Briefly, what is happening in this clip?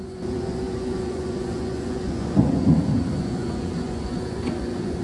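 Wooden oak barrel staves knocking and clattering as they are set one by one into a steel hoop.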